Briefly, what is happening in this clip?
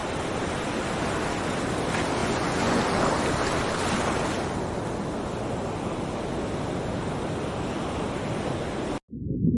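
Surf breaking on a beach.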